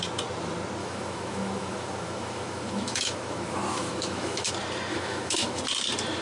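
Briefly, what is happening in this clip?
Anderson Powerpole crimp tool clicking as it crimps a contact onto stranded radial wire.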